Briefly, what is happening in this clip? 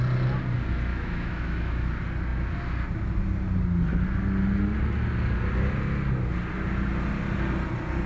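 Off-road 4x4 engine revving hard under load as its wheels spin in mud, the pitch climbing and dropping again and again.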